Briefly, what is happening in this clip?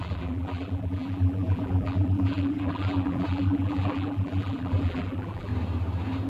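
Small 24 V wind turbine system under load in a gust.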